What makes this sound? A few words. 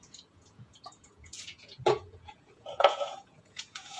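kitchen utensils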